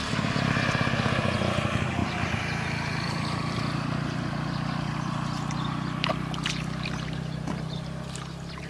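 An engine running steadily, with a few short clicks and splashes of water in the second half.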